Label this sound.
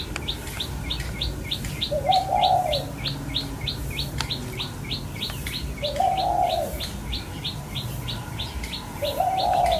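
birds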